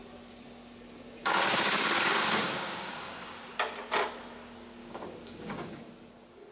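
Pneumatic rivet gun hammering a rivet into the bomber's fuselage door frame in one rapid burst of about a second, followed by two sharp knocks.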